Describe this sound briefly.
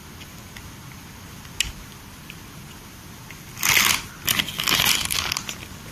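Plastic zip-lock bag crinkling and rustling as it is handled.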